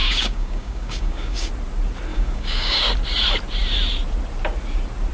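A man snorting a line of powder up his nose: one long hard sniff at the start, then three shorter sniffs about two and a half seconds in. A couple of light clicks follow near the end.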